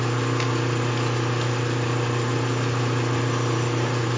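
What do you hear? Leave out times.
Metal lathe running with a steady motor hum while a carbide tool takes a twenty-thousandths facing cut across a spinning cast iron workpiece. It is a big interrupted cut, so the tool knocks and chatters as it meets each solid section. The cutting noise eases off for a while.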